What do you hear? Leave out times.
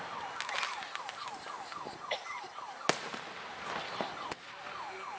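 Fireworks show.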